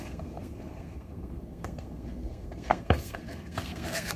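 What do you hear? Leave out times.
Pages of a hardcover picture book being turned.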